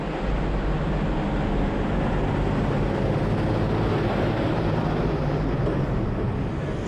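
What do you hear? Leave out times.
Heavy truck diesel engine running as a Daewoo tractor unit pulls a container trailer.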